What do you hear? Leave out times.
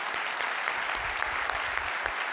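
A large audience applauding steadily.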